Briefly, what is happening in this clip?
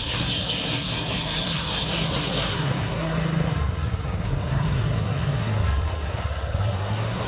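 A cat purring steadily while being stroked.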